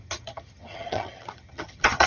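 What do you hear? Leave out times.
Hard plastic case of a Macintosh 12-inch RGB monitor being pried and handled to free its snap catches: irregular clicks, knocks and creaks of the plastic, in uneven clusters.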